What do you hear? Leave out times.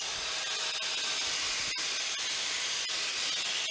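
Angle grinder running continuously, grinding the tops off steel tack welds on a car's sill so the next welds can penetrate. Its motor pitch wavers up and down as it is pressed into the metal.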